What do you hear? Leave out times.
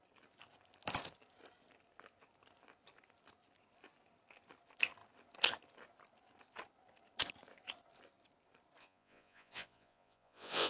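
Chewing and biting while eating chicken curry and rice by hand: irregular wet mouth clicks and smacks.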